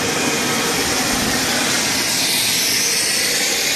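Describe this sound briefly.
Steady running noise of a plastic EVA spiral hose extrusion line: motors and blowers humming, with a thin, steady high-pitched whine over the drone.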